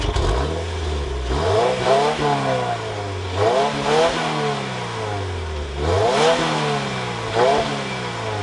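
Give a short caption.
2022 Subaru WRX's 2.4-litre turbocharged boxer four-cylinder idling steadily just after start-up, heard from the quad-tip exhaust.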